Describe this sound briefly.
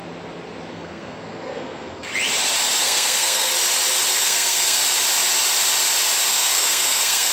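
Milwaukee wall-mounted core drill running steadily while coring, a hum with a steady tone.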